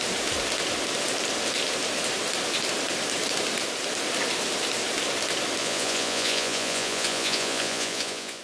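Thunderstorm rain falling steadily: an even hiss dotted with many sharp drop taps, fading out just before the end.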